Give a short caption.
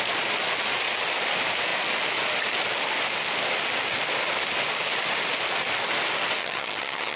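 Heavy hail mixed with rain pelting wet pavement and surfaces in a dense, steady patter, the sound of a strong hailstorm.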